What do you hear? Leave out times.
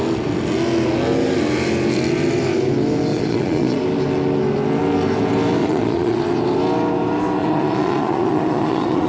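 Several racing powerboats running flat out, their engines a loud, steady drone.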